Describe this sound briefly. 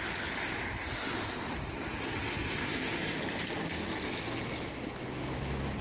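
Steady outdoor wind noise on the microphone, rising and falling slowly.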